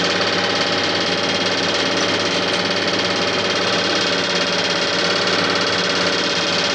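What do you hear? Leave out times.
Steady whirring run noise of a film projector, even and unbroken, with several held tones in it; the film itself carries no location sound.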